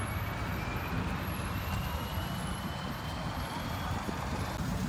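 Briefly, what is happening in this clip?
Pickup truck engine rumbling steadily low as the truck rolls slowly past, with a faint whine slowly rising in pitch.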